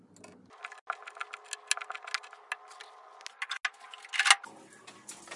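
Quick irregular clicks and light metallic taps of screws and fittings being handled and driven during flat-pack furniture assembly, broken by abrupt cuts between short clips. Near the end a duller, lower rustle takes over.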